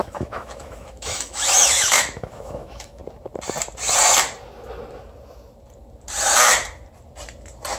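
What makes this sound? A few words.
ratchet wrench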